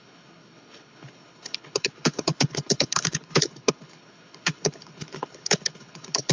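Typing on a computer keyboard: a run of irregular key clicks starting about one and a half seconds in.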